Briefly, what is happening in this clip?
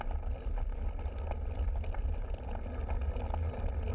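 Wind rushing over a bicycle-mounted camera's microphone.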